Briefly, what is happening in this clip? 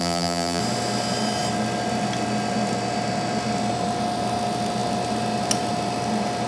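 Grinding wheel sharpening the teeth of a milling cutter one at a time over a steady motor whine.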